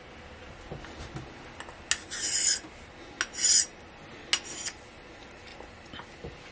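Straight razor blade drawn across a wet Japanese natural whetstone in three short rasping strokes, with light clicks of the blade on the stone between them.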